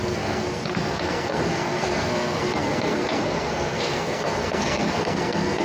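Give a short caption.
Irregular metal knocks and clinks of a stationary blade being tapped into position and bolted down in a machine's steel cutting chamber, with a few louder knocks among many lighter taps, over a steady low hum.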